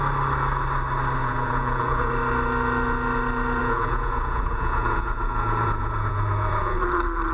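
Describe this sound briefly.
Motorcycle engine running at road speed with wind and tyre noise, heard from a camera mounted low on the footrest.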